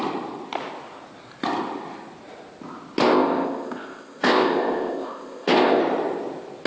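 Tennis rally: a tennis ball struck back and forth with rackets and bouncing on the court, seven sharp pops about every second or so, the last three loudest. Each pop rings on in a long echo of the large indoor hall.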